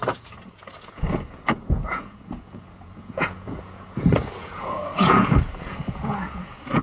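Irregular knocks, clicks and rustling inside a car's cabin, loudest in a stretch about four to five and a half seconds in.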